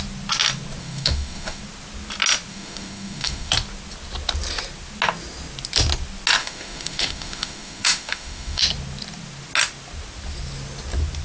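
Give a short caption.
LEGO bricks being pried off the casing of a silicone mould block and dropped onto a wooden board.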